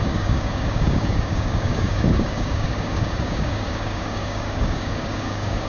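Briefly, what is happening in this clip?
Self-propelled high-clearance crop sprayer's engine running steadily at a constant speed with a steady low hum, while its spray booms unfold.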